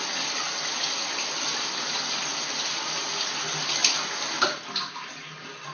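Kitchen faucet running onto hands being washed in a stainless steel sink. The water stops about four and a half seconds in, with a couple of small clicks around then.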